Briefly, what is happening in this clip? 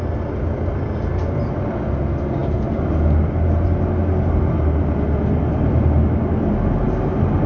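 BCI Proma minibus running along the road, heard from inside the passenger cabin: a continuous engine drone mixed with road noise, the engine note rising and falling as the bus speeds up and slows.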